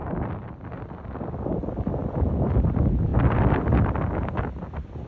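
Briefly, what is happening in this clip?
Ocean surf washing onto a beach, a steady rush of waves.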